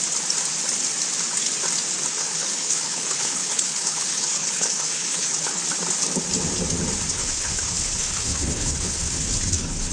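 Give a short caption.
Steady rain falling and pattering on a surface.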